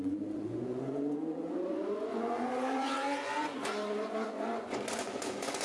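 Lamborghini Huracán LP610-4's naturally aspirated V10, fitted with a valved catback exhaust, accelerating hard as it passes: the revs climb steadily for nearly four seconds, and then there is a sharp crack. The pitch drops at the crack as it shifts up, and the revs climb again. Near the end comes a rapid string of exhaust crackles and pops.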